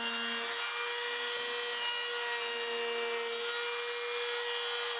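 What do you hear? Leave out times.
Handheld trim router starting up and running at a steady high whine as it routes letters into an oak block.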